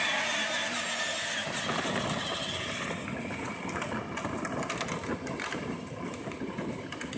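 Battery-powered ride-on toy Jeep driving: its electric drive motors and gearboxes whine at a steady pitch. From about one and a half seconds in, its hard plastic wheels rumble and rattle on asphalt.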